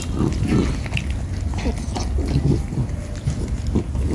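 Mother dog eating from a bowl, with wet chewing and slurping, and short soft grunts from her nursing puppies.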